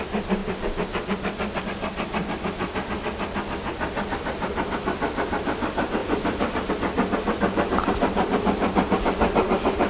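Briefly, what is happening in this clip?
Steam locomotive approaching under power: a steady run of exhaust chuffs that grows gradually louder.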